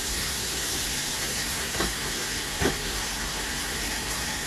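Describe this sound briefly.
A steady hiss of background noise.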